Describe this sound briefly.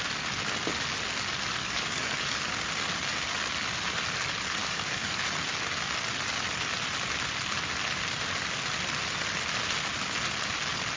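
Steady rain falling on the tent, an even hiss.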